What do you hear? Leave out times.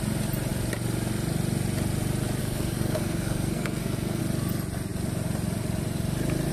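Small motorcycle engines running under load while riding uphill, a steady drone that holds throughout.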